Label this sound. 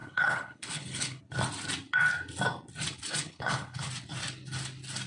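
mortar and pestle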